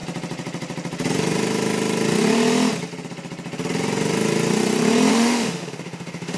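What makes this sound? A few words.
motorcycle engine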